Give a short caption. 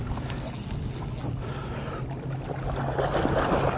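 Hooked largemouth bass splashing and swirling at the water's surface beside the boat.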